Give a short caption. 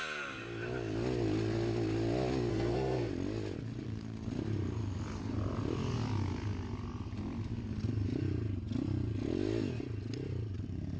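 Pit bike's YX 140 cc single-cylinder four-stroke engine, revved up and down continually while riding off-road, with the bike rattling over rocky ground.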